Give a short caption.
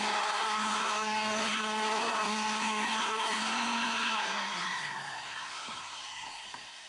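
Electric square-pad palm sander running steadily against a wooden canvas frame.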